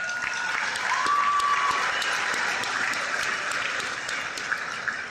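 Crowd applauding steadily, the clapping tapering off slightly near the end.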